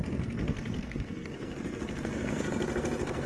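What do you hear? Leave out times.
Single-cylinder diesel engine of a two-wheel walking tractor running steadily while pulling a trailer, with a rapid chugging beat.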